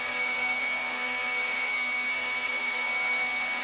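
Table-mounted router spinning a reverse glue joint bit at full speed, a steady high motor whine with a rushing hiss, ready for a test cut.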